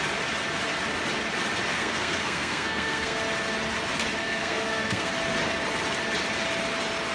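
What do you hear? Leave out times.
A fully automatic horizontal hydraulic baler running: a steady machine hum with several whining tones.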